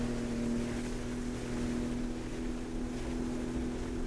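Sea-Doo jet ski engine running steadily at cruising speed, with a steady low drone, over the rush of wind and water as it crosses open water.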